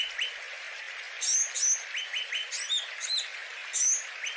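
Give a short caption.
A chorus of songbirds chirping.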